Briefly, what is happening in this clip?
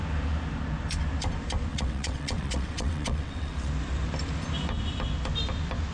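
Cleaver chopping crispy roast pork belly on a wooden chopping board: sharp knocks in runs.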